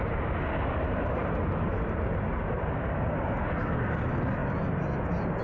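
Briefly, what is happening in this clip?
F-15 taking off in full afterburner, its twin Pratt & Whitney F100 turbofans a loud, steady rumble that fades slowly as it climbs away.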